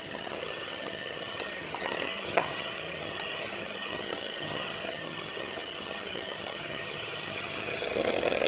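Electric mixer running steadily as it beats a bowl of frosting, a whir with a thin whine that rises slightly in pitch. A sharp click comes once, about two seconds in, and the mixer gets louder near the end.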